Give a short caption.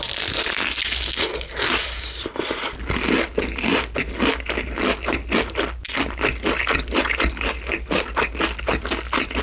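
Close-miked crunching of a crispy fried chicken drumstick.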